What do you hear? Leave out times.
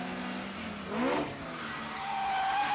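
Car chase soundtrack: car engines revving hard with repeated tyre squeals through fast turns.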